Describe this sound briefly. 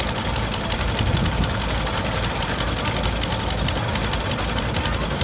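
Small boat engine running steadily, with a rapid run of sharp, uneven ticks over a low rumble.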